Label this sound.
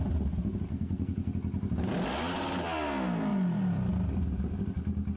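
motorcycle engine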